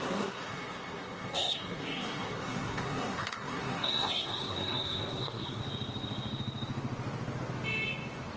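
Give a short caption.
Road traffic with vehicle horns honking.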